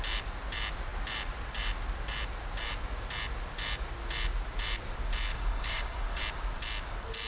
Berneray - Berneray night. Corncrakes & seals
A late summer night on Berneray, Outer Hebrides. Corncrakes and seals in the distance. Stereo recording made on DPA 4060's.